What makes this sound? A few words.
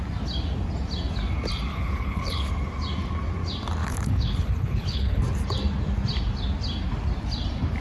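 bird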